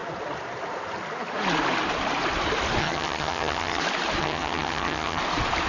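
Mountain valley stream rushing steadily. It grows louder and fuller about one and a half seconds in.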